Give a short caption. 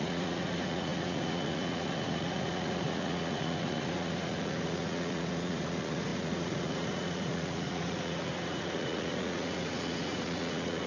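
Cabin noise of a Grumman AA-1 light plane in cruise: its 108 hp four-cylinder Lycoming O-235 piston engine and propeller running steadily, heard loud from inside the cockpit, with a thin high whine held over it.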